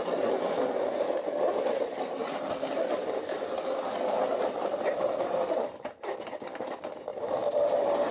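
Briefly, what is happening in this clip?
Plastic toy car pushed along by hand, its plastic wheels rolling and scraping on the floor in a rough, steady rasp, broken by a few short pauses.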